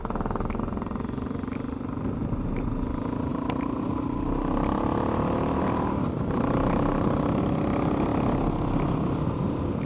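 Honda XR650L single-cylinder dirt-bike engine with an FMF exhaust, pulling under throttle on a gravel road. Its pitch climbs about three and a half to five and a half seconds in, dips briefly, then picks up again. It runs cleanly on new jetting, without sputtering.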